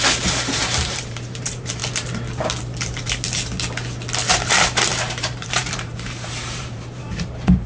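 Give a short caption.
Foil trading-card pack wrappers crinkling and tearing in gloved hands, in several bursts, with about five sharp knocks as cards are set or tapped down on the table. A steady low hum runs underneath.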